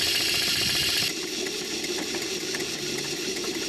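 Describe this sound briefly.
Stuart 5A single-cylinder vertical model steam engine running on live steam, its exhaust beats chuffing in an even, fast rhythm.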